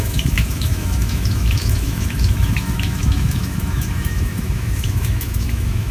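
Sliced small onions sizzling and crackling steadily in hot sesame oil in a clay pot, over a low rumble.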